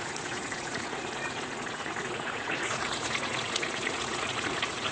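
Fish and brinjal curry simmering in an iron kadai: a steady soft bubbling and crackle of the boiling liquid.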